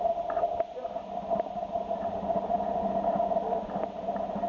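Forklift running steadily with a constant hum, with scattered light clicks and knocks.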